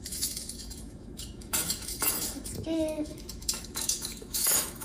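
A ring of metal measuring spoons jangling and clinking together as they are handled, in short irregular clatters; the loudest jangle comes about four and a half seconds in.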